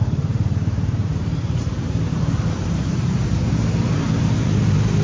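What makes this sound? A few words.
vehicle engine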